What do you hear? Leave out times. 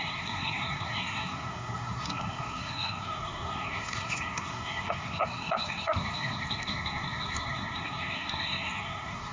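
Wild turkey calling over songbirds singing in the woods.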